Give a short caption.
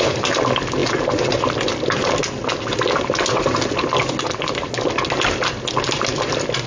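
A wire potato masher pressing through soft cooked beans in a stainless steel Instant Pot liner: repeated metal clinks and scrapes against the pot with wet squelching of the beans as they simmer.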